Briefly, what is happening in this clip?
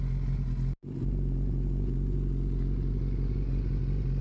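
Kawasaki Ninja ZX-10R's inline-four engine idling steadily.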